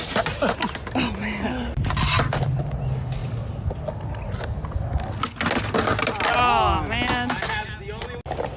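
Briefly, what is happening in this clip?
Skateboard wheels rolling on smooth concrete, broken by a string of sharp clacks and slaps of the board against the ground as tricks are tried and landed.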